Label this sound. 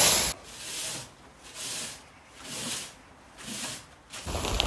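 rake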